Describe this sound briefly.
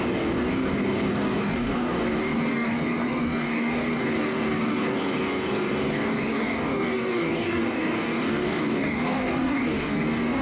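Drone's electric motors and propellers heard up close from its own onboard camera: a loud, steady buzzing hum whose pitch wavers up and down as the motors change speed in flight.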